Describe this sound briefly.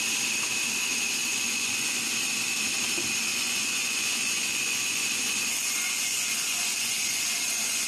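Large vertical band saw ripping a log lengthwise: a loud, steady whine over a hiss of cutting, without let-up.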